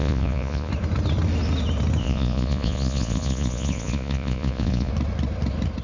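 Tractor engine running steadily with a fast, even chug, with birds chirping over it.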